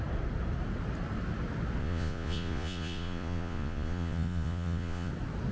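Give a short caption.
Steady din of heavy road traffic: engines and tyres of many vehicles passing continuously on a busy multi-lane avenue.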